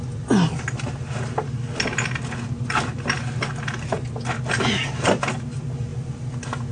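Spice jars and containers clinking and knocking as they are rummaged through: an irregular string of small taps and clicks over a steady low hum.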